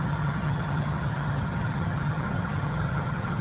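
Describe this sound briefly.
Heavy lorry diesel engines running steadily as articulated lorries move past at low speed, over constant traffic noise.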